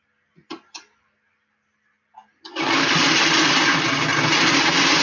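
Electric sewing machine running steadily at speed, stitching a seam, starting about halfway in. Two sharp clicks come about a second in.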